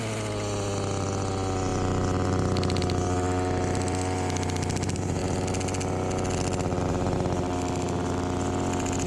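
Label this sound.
chainsaw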